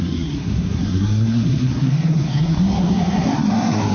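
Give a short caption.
A procession of motorcycles, trikes and a sidecar outfit riding past one after another, engines running steadily, their pitch rising and falling with each pass.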